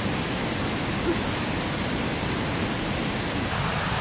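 A steady, even hiss of outdoor background noise, with no distinct events.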